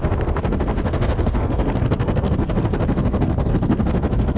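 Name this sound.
freight train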